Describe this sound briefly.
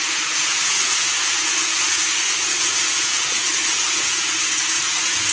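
TOMIX N-scale model train running on plastic viaduct track.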